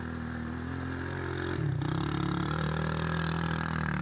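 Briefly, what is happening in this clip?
Lucky Star SP250 quad's engine revving up and down as the quad rides over sand, its pitch rising and falling with the throttle. It grows louder over the stretch.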